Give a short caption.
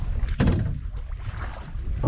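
Wind and water noise aboard a small fishing boat at sea, with scattered knocks and clicks.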